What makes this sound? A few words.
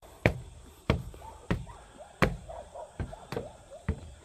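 footsteps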